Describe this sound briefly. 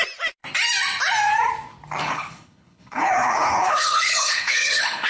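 French bulldog puppy whining and yipping in a string of short, high, wavering cries.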